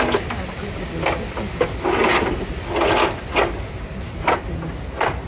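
Irregular light knocks and clicks with a couple of short rustling scrapes: sash cords and a mouse being fed over the pulley wheels of a sash and case window.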